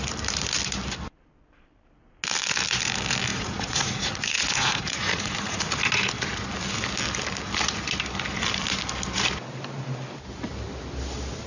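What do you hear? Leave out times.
Hands squeezing, tearing and pressing slime and foam clay, making irregular crackling and crinkling sounds.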